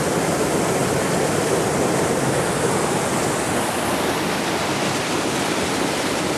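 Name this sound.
waterfall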